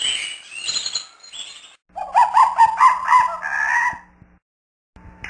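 Squawking, fowl-like calls in quick runs, loudest about two to four seconds in. A few sharp clicks follow near the end.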